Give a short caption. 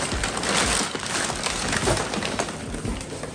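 Crumpled brown kraft packing paper rustling and crinkling as a boxed item is pulled out of a cardboard shipping carton.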